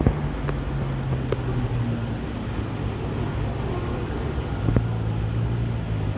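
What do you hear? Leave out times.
A car engine running at low, steady revs amid street traffic noise, with a few sharp clicks.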